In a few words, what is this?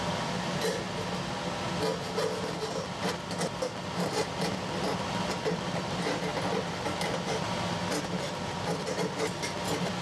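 jeweller's saw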